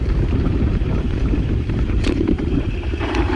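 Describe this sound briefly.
Mountain bike riding over a dirt trail: a steady low rumble of knobby tyres on dirt and wind on the microphone.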